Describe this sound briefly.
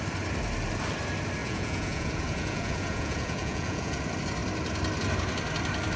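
John Deere X9 combine with a MacDon draper header running while harvesting.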